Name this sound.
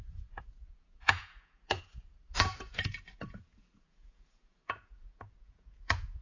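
cracks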